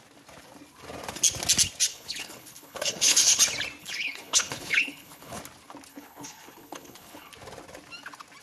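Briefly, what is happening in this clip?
Budgerigars pecking and scuffling at seed and chopped greens, a patter of small irregular clicks with occasional short chirps.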